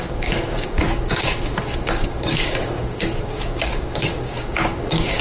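Dry sugar, cinnamon and flour being stirred in a bowl: a utensil scrapes through the mix and clicks against the bowl, irregularly, about two or three times a second.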